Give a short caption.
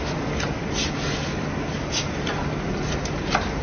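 Playing cards being dealt by hand onto a felt table: about ten short, sharp card snaps and slides at an irregular pace, over a steady low hum.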